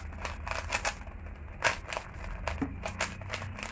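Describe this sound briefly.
Stickerless 3x3 puzzle cube being turned quickly by hand: a dense, irregular run of plastic clicks as the layers snap round.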